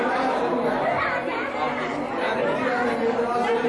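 Chatter of several people talking at once in a room, the voices overlapping so that no single speaker stands out.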